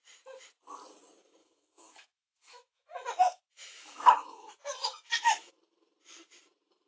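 A baby giggling in short bursts, the loudest between about three and five and a half seconds in, mixed with quick sniffing puffs from a small terrier nosing at the baby's face.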